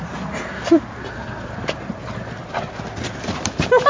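Dogs galloping on grass, their paws thudding on the turf in quick irregular knocks, with a short vocal sound about a second in and a cluster of louder thumps near the end.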